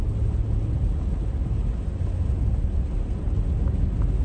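Steady low rumble of road and engine noise inside a moving car's cabin, driving on wet pavement.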